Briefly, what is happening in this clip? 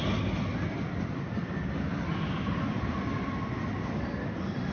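Small tiger-themed family roller coaster train rolling along its steel track: a steady, loud rumble of the wheels.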